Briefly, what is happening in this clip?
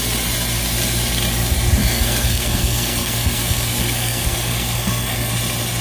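Tri-tip steaks sizzling in ghee on a hot Blackstone griddle.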